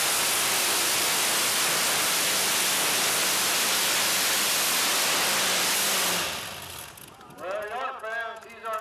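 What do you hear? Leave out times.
Modified pulling tractor powered by an aircraft radial engine.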